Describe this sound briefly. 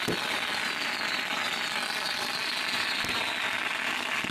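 Fireworks going off overhead.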